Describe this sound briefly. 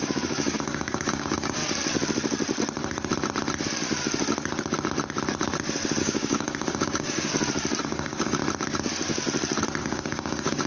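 Microcosm H73 vertical hit-and-miss model engine running steadily with a rapid, even beat, firing on cycle after cycle instead of coasting through misses: its governor still needs adjusting.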